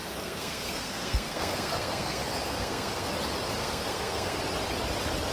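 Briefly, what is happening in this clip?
Steady rushing of a rocky forest stream, with two brief knocks.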